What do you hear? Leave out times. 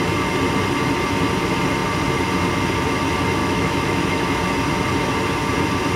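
Gas burners of an Armstrong 80,000 BTU furnace burning steadily: an even, constant rush with a few steady humming tones.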